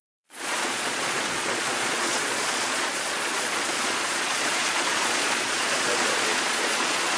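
Small mountain waterfall splashing down mossy rock into a pool: a steady rushing hiss of falling water. It cuts out for about half a second right at the start, then runs on evenly.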